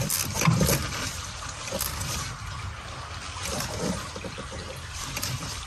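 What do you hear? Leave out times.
Hand ratchet on a socket extension clicking in short irregular runs as a new spark plug is snugged down into the cylinder head.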